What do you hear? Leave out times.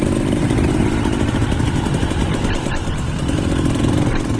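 Enduro dirt bike engine running under way, the revs rising and easing as it is ridden off-road.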